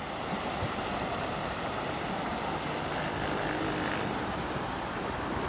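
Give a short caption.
Muddy floodwater rushing steadily down a river channel in spate, churning over stones and gravel banks, with wind buffeting the microphone.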